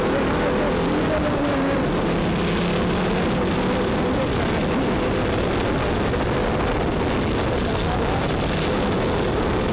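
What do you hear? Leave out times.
Loud, steady road-vehicle noise with traffic, the sound of a vehicle running on a busy road.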